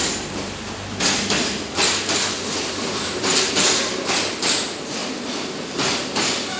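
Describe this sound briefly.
Pulathisi intercity express passenger train arriving.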